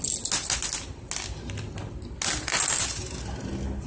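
Small buttons tipped out of a crocheted coin purse, clattering onto a tabletop as quick clusters of clicks: one burst in the first second, and a louder one about two and a half seconds in.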